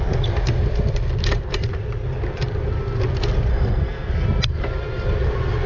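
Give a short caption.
Riding an e-bike.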